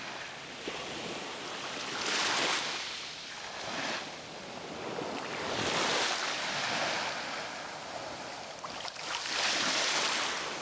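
Small sea waves washing onto a sandy beach, the surf swelling and fading every few seconds.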